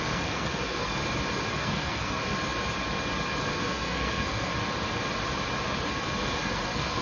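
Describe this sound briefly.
Steady drone of running factory machinery and ventilation, with a few faint, steady whining tones over it.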